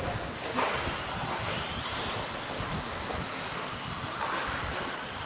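Electric RC stadium trucks racing: a steady mix of brushless-motor whine and tyre noise, with a high whine coming in about two seconds in.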